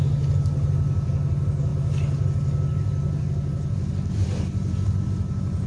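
Engine of the towing vehicle idling steadily, a constant low hum.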